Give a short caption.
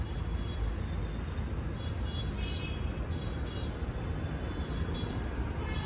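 Large sleeper coaches' diesel engines running as they pull out, a heavy low rumble with traffic noise.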